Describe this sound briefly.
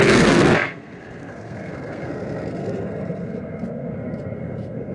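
XQ-58 Valkyrie's rocket booster firing at launch from its rail launcher.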